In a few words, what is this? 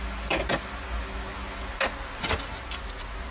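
hand tool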